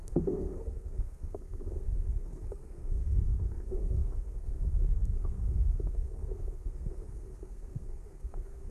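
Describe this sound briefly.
Low, muffled rumbling and sloshing of water, heard through an action camera's waterproof housing held underwater.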